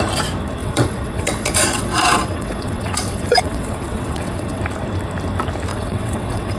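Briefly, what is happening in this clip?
A metal slotted spoon clinking and scraping against a stainless-steel cooking pot as pieces of mutton are lifted out of the broth, over the steady sound of the broth simmering.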